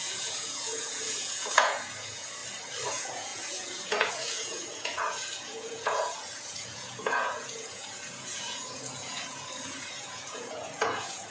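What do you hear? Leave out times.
Broccoli and masala sizzling as they are fried in a pan, with a steady hiss.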